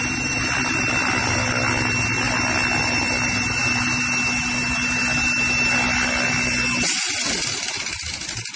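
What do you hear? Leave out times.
KDS Agile 5.5 electric RC helicopter hovering, its motor and rotors giving a steady high whine.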